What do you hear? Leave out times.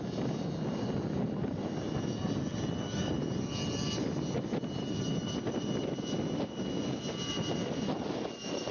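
Align T-Rex 600 nitro radio-controlled helicopter in flight: its small glow engine's high whine over the rotor noise.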